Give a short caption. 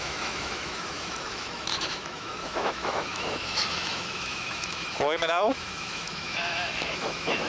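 Steady wind and riding noise of a Honda ST1300 Pan European motorcycle on the move, picked up by a helmet-mounted camera.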